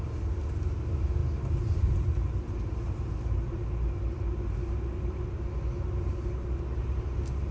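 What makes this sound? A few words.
car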